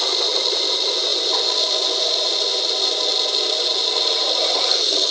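Steady hissing background noise with a faint high-pitched whine running through it.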